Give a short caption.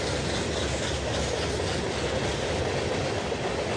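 Freight train cars rolling past close by, tank cars and covered hoppers: a loud, steady rumble of steel wheels on rail with repeated clicks as the wheels cross rail joints.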